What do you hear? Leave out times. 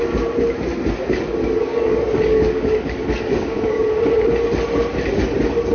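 Seibu Ikebukuro Line electric commuter train running past on the tracks, wheels clacking over the rail joints under a steady motor hum.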